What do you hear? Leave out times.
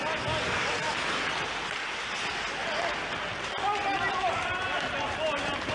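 Ice hockey play in an empty arena: skates scraping the ice and sharp knocks of sticks and puck, with short voices calling out now and then.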